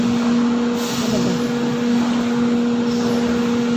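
Steady whirring machine noise with a constant low electrical hum, the sound of an appliance motor running.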